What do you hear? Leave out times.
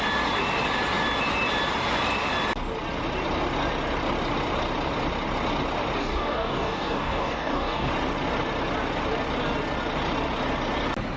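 Scania K400 coach's diesel engine running as the bus pulls out and drives across a terminal yard, a steady low engine sound over traffic noise.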